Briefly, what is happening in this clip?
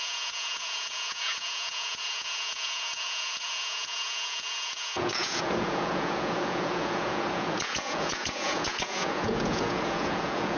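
Workshop power-tool sounds: a pneumatic brad nailer firing sharp single shots into wood.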